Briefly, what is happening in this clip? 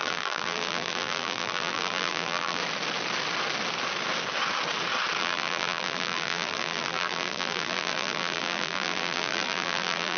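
Kerala temple fireworks (vedikettu).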